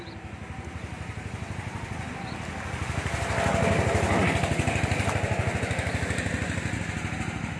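A small engine running with a fast, even beat, growing louder to a peak about three and a half seconds in and then slowly fading, as a passing motor vehicle does.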